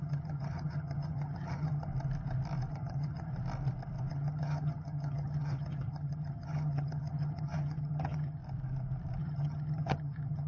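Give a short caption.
Steady wind rush and tyre noise of a road bicycle riding at speed, picked up by its action camera.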